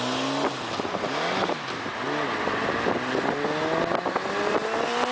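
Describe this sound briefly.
Engines accelerating hard from a junction: a Suzuki GSX-R1100 oil-cooled four-cylinder motorcycle and the following car.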